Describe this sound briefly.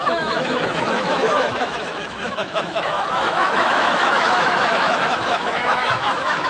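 Sitcom studio audience laughing: a few scattered laughs.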